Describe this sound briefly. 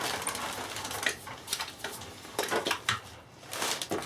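Repeated metal clinks and knocks of a breaker bar and socket being fitted to and levered on a gearbox's casing bolts to break them loose, with some longer scraping and rustling between the knocks.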